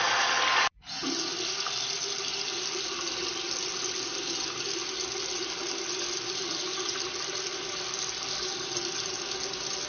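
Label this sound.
water tap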